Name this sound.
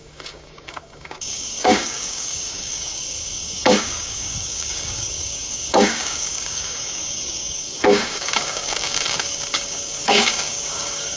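axe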